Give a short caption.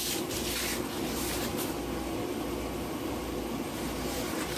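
Steady low hum of a running fan or appliance, with a few brief rustles as the paper plate and burrito halves are handled.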